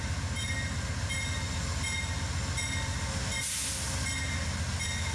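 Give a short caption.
Amtrak passenger train hauled by a GE Genesis diesel locomotive moving off and passing close by: a steady low engine drone with wheel and rail noise, and the locomotive bell ringing at an even pace.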